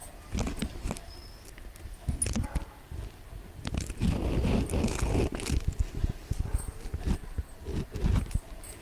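A hand squeezing and pressing a wet mixture of grated bottle gourd and gram flour in a stainless steel bowl. The sound is made up of irregular soft knocks and rustling, busiest about halfway through.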